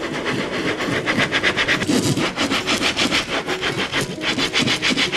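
Rapid, regular rubbing strokes on a wooden print block, about eight a second, in a steady back-and-forth rhythm.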